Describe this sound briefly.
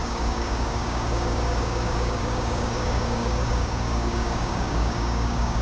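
Steady low rumble and hum of electric trains and traffic at a commuter rail station.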